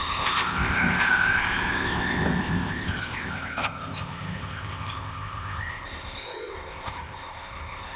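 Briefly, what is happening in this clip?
Peterbilt 320 garbage truck with an Amrep side-loader body working.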